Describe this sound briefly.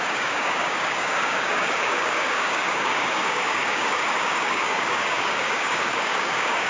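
Waterfall pouring over rocks.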